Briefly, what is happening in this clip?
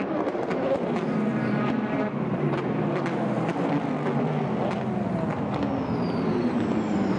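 Sports-prototype and GT race cars passing at speed one after another, a near-unbroken run of engine sound in which each car's note drops in pitch as it goes by.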